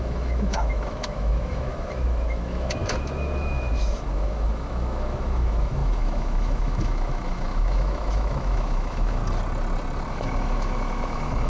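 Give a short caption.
Low, steady rumble of a car's engine and tyres heard from inside the cabin as the car drives slowly.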